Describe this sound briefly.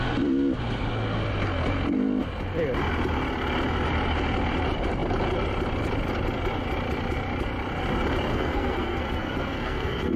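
2023 KTM 300 EXC's two-stroke single-cylinder engine under a trail ride.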